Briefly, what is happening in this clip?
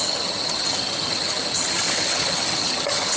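Woodland ambience: a steady high insect drone, like crickets, under scattered bird chirps and runs of quick repeated chirps. Occasional sharp snaps and rustles stand out.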